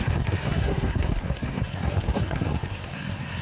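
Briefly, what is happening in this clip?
Kubota four-cylinder engine in an orange ride-on mower idling steadily.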